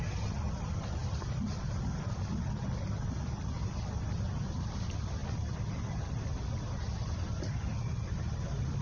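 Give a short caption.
A steady, high-pitched chorus of insects droning without a break, over a low steady rumble.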